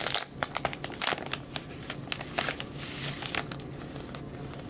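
Paper envelope crinkling and rustling in the hands as it is opened and an install CD in a paper sleeve is slid out; a quick run of sharp crackles in the first second or so, then softer, scattered rustling.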